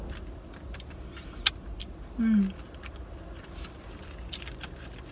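Eating sounds of someone chewing a foil-wrapped sandwich: soft crinkles and small clicks of the foil, one sharp click about one and a half seconds in. Just before two and a half seconds in comes a short falling 'mm' hum, the loudest sound. A low wind rumble runs underneath.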